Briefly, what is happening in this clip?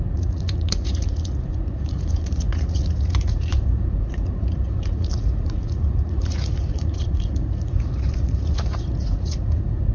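Handling noise from white cotton-gloved fingers turning a wristwatch on its metal link bracelet: faint, irregular crackling rustles and a few small clicks, over a steady low hum.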